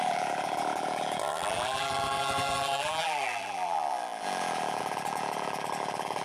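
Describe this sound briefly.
Stihl two-stroke chainsaw revving up and down between idle and full throttle while cutting through teak branches.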